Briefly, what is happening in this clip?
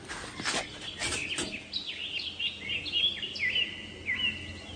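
Small birds chirping in quick repeated series of short high notes.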